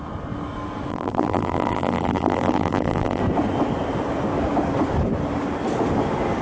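ÖBB Cityjet electric multiple unit passing close by: rumbling on the rails, growing louder from about half a second in, with steady whining tones from its electric drive running over the rumble.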